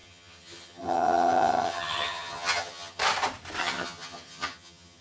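A short, steady pitched tone about half a second in, lasting just over a second. Then a few bursts of crackling rustle as a roll of green grass matting is handled and unrolled.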